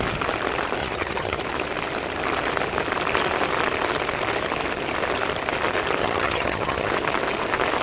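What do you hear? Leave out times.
Heavy rain falling steadily, pattering on the wet road and surrounding surfaces.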